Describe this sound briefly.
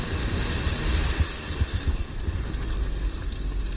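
2008 KTM 300 EXC single-cylinder two-stroke enduro engine under way, the revs repeatedly rising and falling as the rider works the throttle and gears.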